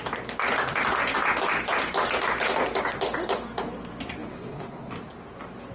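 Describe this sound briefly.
A small audience clapping.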